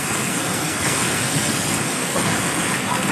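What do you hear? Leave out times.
Steady rush of flowing river water.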